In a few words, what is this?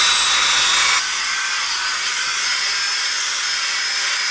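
power grinder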